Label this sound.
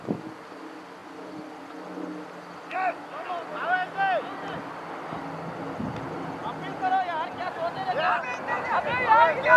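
players shouting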